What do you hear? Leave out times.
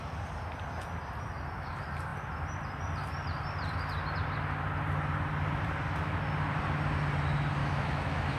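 Birds chirping in repeated rapid high trills over a steady low hum.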